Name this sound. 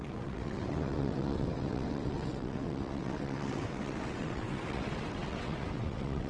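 surf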